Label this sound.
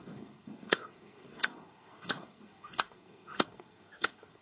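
clicks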